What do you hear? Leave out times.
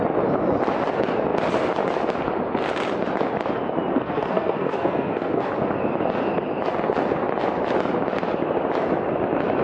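Many distant fireworks and firecrackers going off at once, blending into a continuous crackling din. Frequent sharper bangs stand out from it, along with the thin whistle of a rocket now and then.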